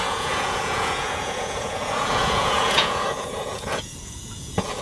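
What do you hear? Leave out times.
Handheld propane torch burning with a steady hiss, held to the fire starters under the firewood.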